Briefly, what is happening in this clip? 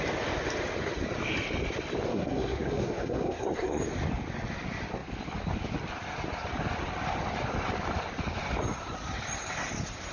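Covered hopper freight cars rolling slowly past at close range: steel wheels running over the rails with a steady rumble and irregular clunks.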